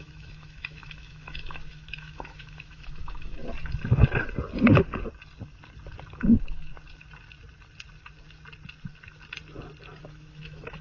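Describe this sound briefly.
Underwater ambience through an action camera.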